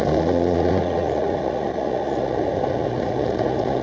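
Car engine heard from inside the cabin, rising in pitch over the first second or so as the car accelerates away from a junction, then settling into a steady engine and road rumble. The sound is muffled, with little treble.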